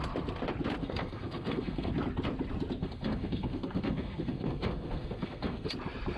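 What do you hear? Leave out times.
Wind buffeting the microphone and water slapping an aluminum boat hull, with scattered sharp clicks and knocks of fishing gear being handled.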